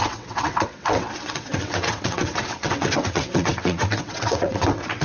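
Plastic dishwasher pump cover being turned and seated over the impeller housing by hand: many quick, irregular plastic clicks, knocks and scrapes.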